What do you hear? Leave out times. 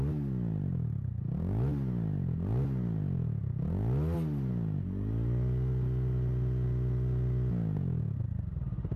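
TVS Apache RTR 200 engine revved through its dual-barrel exhaust.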